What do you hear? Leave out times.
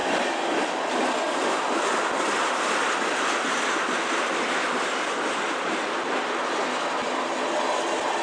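Freight train cars (a boxcar and tank cars) rolling past close by: a steady, loud rumble of steel wheels on rail, with the clack of wheels over rail joints.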